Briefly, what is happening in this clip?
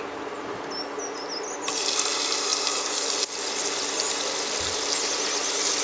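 Chopped onion sizzling in hot ghee in a pot.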